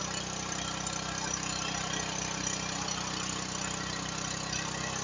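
A steady low engine hum, running evenly like a motor at idle, over an even hiss of water trickling down a rock ledge.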